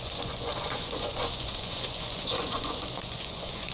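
Shashlik skewers of pork and lamb sizzling over the fire in a mangal grill: a steady hiss with scattered crackles and pops, a few sharper pops in the second half.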